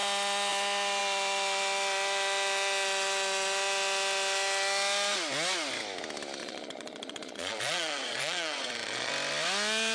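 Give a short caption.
Two-stroke chainsaw at high revs cutting wood.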